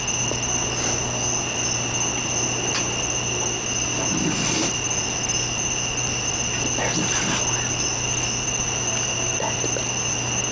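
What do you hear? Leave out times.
Steady night chorus of calling insects, a continuous high-pitched trill. A few soft knocks and rustles break in now and then.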